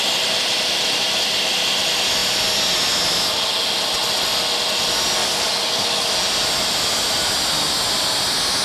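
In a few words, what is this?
angle grinder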